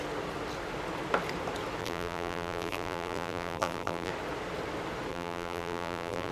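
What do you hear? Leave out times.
Two people eating rice and fish curry by hand: soft chewing and mouth sounds over a steady hiss.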